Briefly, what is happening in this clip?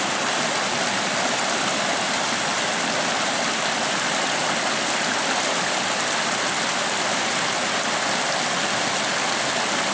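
Creek water rushing over rocks in a steady hiss.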